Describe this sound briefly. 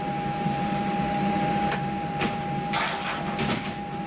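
Steady cabin air and equipment noise inside a parked Boeing 737, with one constant high whine. A few light knocks and rustles come as bags are handled.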